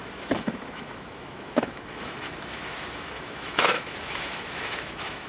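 Unboxing handling sounds: a cardboard box knocked about three times as it is tipped out, then the nylon fabric of a deflated airblown inflatable rustling as it is pulled out and dropped, with a plastic bag crinkling near the end.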